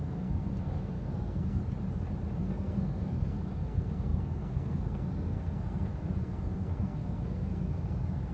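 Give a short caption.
Car cabin road noise while driving at speed: a steady low rumble of tyres and engine.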